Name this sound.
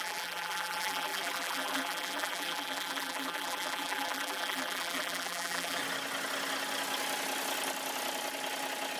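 diesel engine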